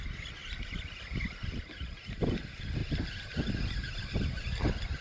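Wind buffeting the microphone with a steady low rumble, while choppy lake water slaps against a kayak hull in short splashes every half second to a second.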